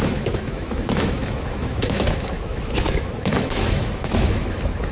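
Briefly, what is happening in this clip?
Aerial firework shells bursting in quick, irregular succession: a dozen or more sharp bangs over a continuous low rumble.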